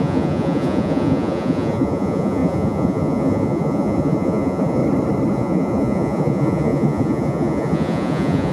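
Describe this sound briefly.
Steady cabin noise inside a Boeing 757 in flight: the hum of its two Rolls-Royce RB211 engines and the rush of air along the fuselage.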